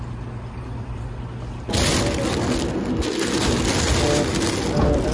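Thin plastic carrier bag rustling and crinkling as hands pull it open, starting suddenly about one and a half seconds in after a quiet stretch.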